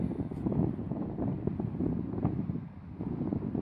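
Wind buffeting a phone's microphone: a low, rumbling noise that surges and eases unevenly.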